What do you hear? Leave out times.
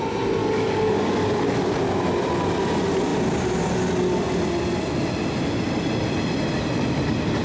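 JR 115-series electric train pulling into a station: wheels and running gear rumbling on the rails while the traction motors' whine falls steadily in pitch as it brakes.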